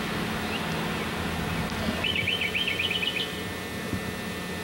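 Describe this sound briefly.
Birds chirping over a steady low hum.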